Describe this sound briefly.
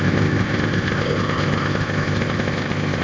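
Gravely 812 garden tractor engine running steadily, with an even firing pulse.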